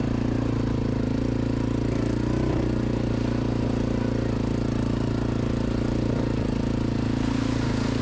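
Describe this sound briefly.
ATV engine running steadily at a fairly constant speed.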